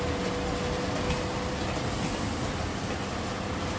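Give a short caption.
Bus engine and road noise heard from inside the cabin of a non-AC GSRTC express bus while it is under way: a steady low rumble with a thin whine that comes and goes.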